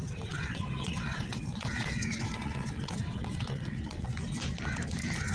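Rabbits chewing dry chopped feed: faint, irregular crunching clicks over a steady low hum.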